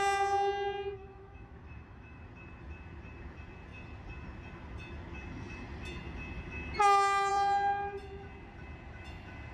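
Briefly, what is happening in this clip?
Horn of a Metrolink Arrow Stadler FLIRT diesel multiple unit sounding the grade-crossing signal: two long blasts, a short one.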